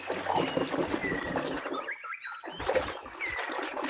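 Water splashing and sloshing as a muddy toy gun is washed clean by hand.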